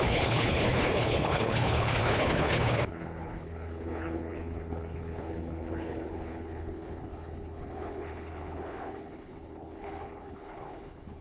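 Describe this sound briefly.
Aircraft engine running loudly: a dense roar with a steady low hum and a thin high whine.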